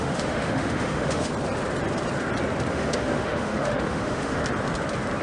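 A burning stack of straw bales: a steady rushing noise with sharp crackles and pops every so often. A bird calls in the background.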